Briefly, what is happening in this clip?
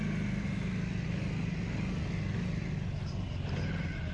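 Quad (ATV) engine running steadily while riding off-road.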